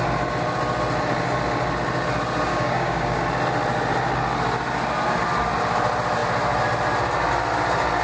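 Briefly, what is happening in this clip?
David Brown 995 tractor's diesel engine running steadily under load as it pulls a three-bottom plow through the soil, heard from inside the cab.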